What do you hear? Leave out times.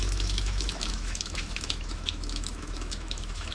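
Water running and splashing from a newly fitted tap on a water pipe.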